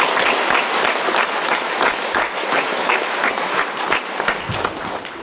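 Audience applauding, a dense spread of many hands clapping that thins and fades out near the end.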